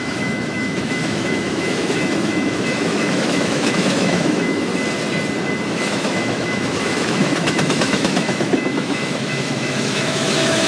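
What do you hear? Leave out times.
Freight train cars rolling past, wheels clicking over the rail joints in a steady rhythm.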